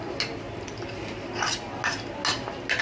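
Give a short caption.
Tableware clinking: a white bowl of dal and its spoon knocking against the plate as the dal is poured over rice.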